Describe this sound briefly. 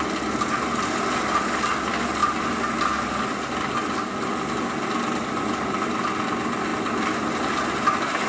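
Dry garlic peeling machine running steadily: a constant mechanical whirr with a steady whine, broken by a few sharp clicks.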